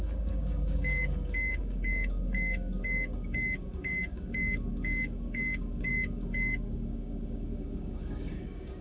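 Mercedes-Benz E350's V6 engine just started and idling with a steady low rumble. A dashboard warning chime beeps about twice a second, starting about half a second in and stopping after about a dozen beeps.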